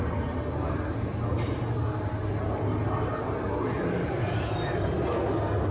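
Steady rolling rumble and clatter of a dark-ride vehicle system, like a train running on a track: the Doom Buggy ride cars moving along their track.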